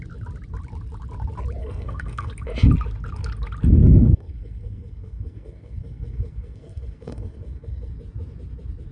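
Small wet trickling and ticking as a cable tie pokes and stirs the water in a miniature clay toilet's bowl, working at a clog of paper napkin. Two short, loud, low thumps land around the middle, the second the longer.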